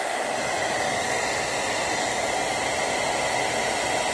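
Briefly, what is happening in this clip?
Revlon hand-held hair dryer running steadily, blowing hot air onto the canvas: a constant rush of air with a faint whine.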